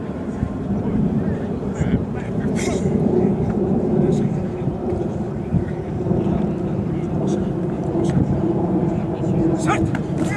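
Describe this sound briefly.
Steady low outdoor background rumble.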